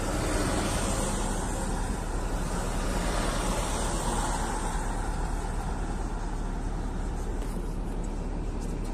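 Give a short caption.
A column of six-wheeled army cargo trucks passing one after another on a wet road, heard from inside a car: a steady low engine rumble, with tyre hiss swelling and fading as each truck goes by.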